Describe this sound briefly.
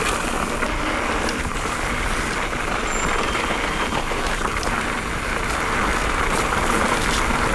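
Steady rush of wind and tyre noise from an e-mountain bike running down a loose dirt trail, with scattered light clicks and rattles.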